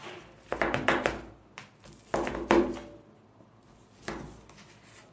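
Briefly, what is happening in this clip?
A metal knife and a wide metal scraper scraping and knocking against an aluminium baking tray while cutting and prising up a slab of dates packed with whole nuts.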